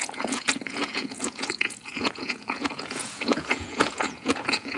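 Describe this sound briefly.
Biting into and chewing a tomato pasta hotdog: a sausage in a bun topped with spaghetti and tomato sauce. Steady chewing with many small crackling clicks and a few sharper strokes.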